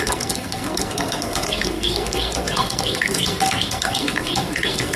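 Wire whisk beating eggs in a glass bowl: a quick, continuous run of clicks and scrapes as the wires strike and rub the glass, several strokes a second.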